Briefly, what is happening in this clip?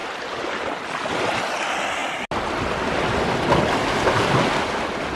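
Sea waves washing onto a sandy beach, with wind rushing over the microphone.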